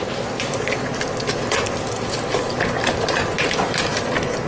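Waffle batter being stirred in a stainless steel mixing bowl, the utensil giving irregular light taps and clicks against the bowl's side.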